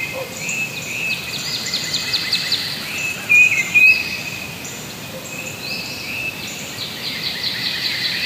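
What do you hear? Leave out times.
A spring morning chorus of several songbirds: repeated trilled songs overlap throughout.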